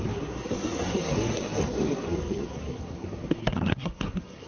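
Wind buffeting the microphone over waves washing against shore rocks, with a few sharp clicks about three and a half to four seconds in.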